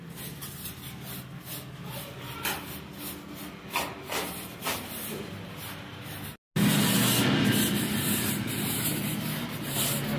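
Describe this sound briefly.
Hands and an aluminium straightedge scraping and smoothing a wet sand-and-cement mortar bed: soft gritty scraping with scattered faint knocks.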